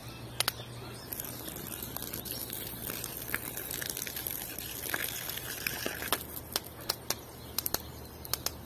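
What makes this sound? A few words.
water pump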